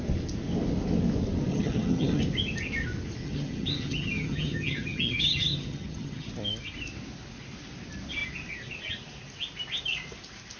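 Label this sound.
bulbul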